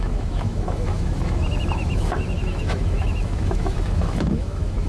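Outdoor ambience: small birds chirping in short repeated phrases over a steady low hum, with scattered light knocks and one short, louder noise about four and a half seconds in.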